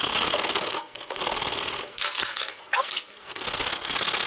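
Hacksaw cutting into the plastic base of a compact fluorescent bulb, a rasping in back-and-forth strokes with short breaks, about one stroke a second.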